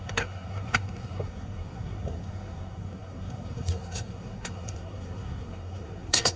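A few light clicks and clinks of kitchen dishes and a stainless steel steamer plate being handled around a pan, over a low steady hum.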